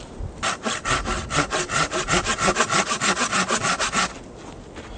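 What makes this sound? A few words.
hand saw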